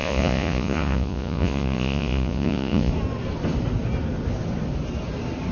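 Empty container flatcars of a freight train rolling past close by: a steady low rumble of steel wheels on the rails.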